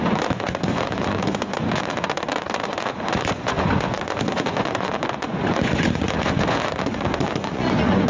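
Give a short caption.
A dense aerial fireworks barrage by Pirotecnia Valenciana: a continuous run of rapid crackling pops and bangs.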